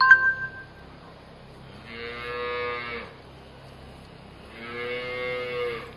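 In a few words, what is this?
cow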